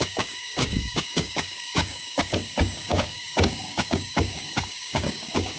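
A small metal scoop digging through a heap of chopped bamboo shoot on a woven bamboo tray, making irregular clacks and rustles about four times a second. A faint steady high whine runs underneath.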